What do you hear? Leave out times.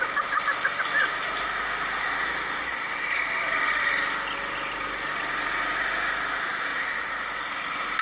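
Go-kart engines running during a race, the pitch rising and falling as they rev up and ease off.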